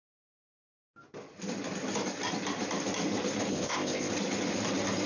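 Homemade pallet-wood treadle scroll saw running, pedalled by foot, with a rod from the flywheel driving the blade up and down. It makes a steady, rapid mechanical clatter that starts about half a second in, after silence.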